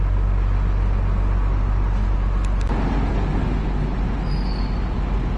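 Diesel engine of a large intercity coach idling close by, a steady low rumble. A couple of sharp clicks about two and a half seconds in.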